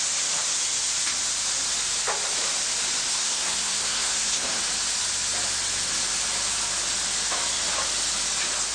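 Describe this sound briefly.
NSWGR 38 class 4-6-2 Pacific steam locomotive 3801 standing in steam, with a steady loud hiss of escaping steam and a few faint clicks.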